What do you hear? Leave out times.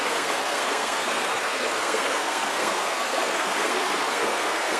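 Small forest river in flood, its fast brown floodwater rushing steadily over its banks.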